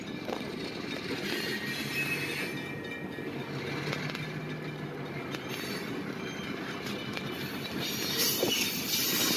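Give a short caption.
Freight cars rolling slowly past during a yard switching move: a steady rumble of wheels on the rails with a few sharp clanks and a faint wheel squeal.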